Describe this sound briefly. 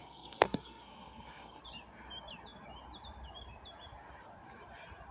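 Birds chirping in quiet open-air ambience, with a faint steady high-pitched tone throughout.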